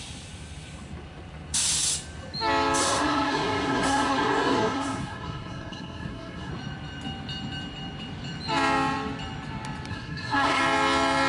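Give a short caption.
Freight train locomotive's multi-chime air horn sounding the grade-crossing warning.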